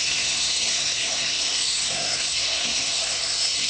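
A power drill spins a metal brush in a Volvo D13 injector cup bore, scrubbing old silicone sealer off the bottom to get down to shiny metal for the cup's sealing surface. The scrubbing is steady and even, with a faint motor whine.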